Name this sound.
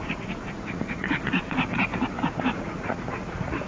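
dog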